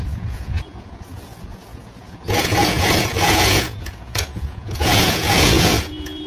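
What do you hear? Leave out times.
Domestic straight-stitch sewing machine stitching in about ten short runs, stopping and starting between them as the cloth is turned to follow a curved pattern.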